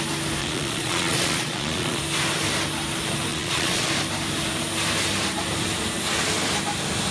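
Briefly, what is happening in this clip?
Hot-water extraction carpet cleaning machine running, a steady motor hum under the hiss of water spray and suction as the wand is drawn across the carpet.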